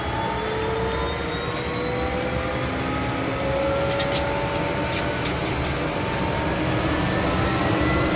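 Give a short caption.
The Cessna 208B Grand Caravan EX's Pratt & Whitney PT6A-140 turboprop and propeller, heard inside the cabin.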